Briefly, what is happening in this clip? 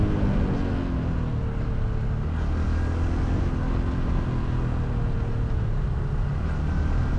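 Honda CT125 Hunter Cub's 125 cc single-cylinder four-stroke engine under way. Its revs climb and drop back several times as the bike accelerates through the gears and eases off, over a steady rushing noise.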